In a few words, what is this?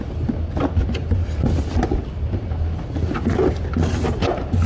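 cardboard box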